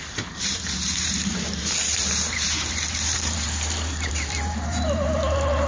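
Leaves rustling as the bush is pushed aside, loudest about one and a half seconds in. Near the end, a small speckled hen sitting on her nest gives a low, wavering call lasting about a second and a half.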